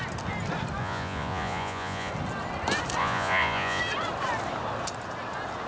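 Distant shouts and calls of players and spectators carrying across open soccer fields, in short rising-and-falling cries that come thicker about halfway through. A couple of sharp knocks stand out, one about halfway and one near the end.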